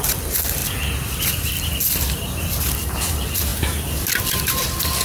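Outdoor riverbank ambience: a steady low rumble on the microphone under scattered rustles and footsteps in the undergrowth, with two sharp clicks a little past four seconds in.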